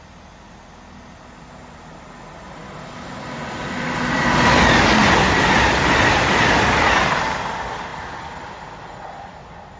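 A Great Western Railway Intercity Express Train (Class 800-series) passing through the station at speed without stopping. Its wheel and rail noise builds over a few seconds, is loudest for about three seconds as the coaches go by, then fades away.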